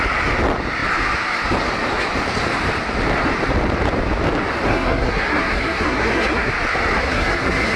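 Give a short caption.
Container freight train passing close by.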